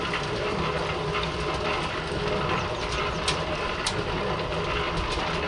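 Harbor Freight 3.5 cubic foot electric cement mixer turning a hardware-cloth trommel drum: a steady motor and drive hum with compost, wood chips and small rocks tumbling in the drum. Two sharp clicks a little past the middle.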